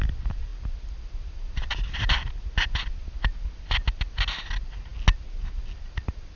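Handling noise from a handheld camera being swung around: scraping and rustling with sharp clicks, over a low wind rumble.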